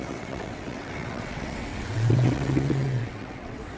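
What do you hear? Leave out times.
Fireworks going off.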